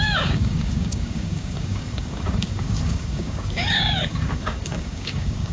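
Newborn Persian kittens mewing faintly: two short, high-pitched cries that rise and fall, the second about four seconds after the first, over a faint low rumble.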